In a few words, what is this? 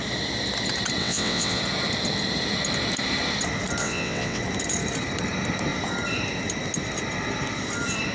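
camp grill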